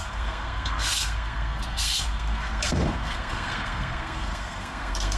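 Three short scraping knife strokes about a second apart, then one sharp knock about two and a half seconds in, and a few light clicks near the end.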